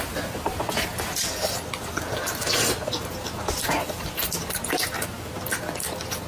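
Close-miked eating sounds: chewing and biting of soft food, with scattered sharp clicks of chopsticks against a plate.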